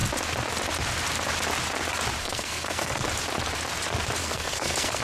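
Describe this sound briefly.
Steady rain.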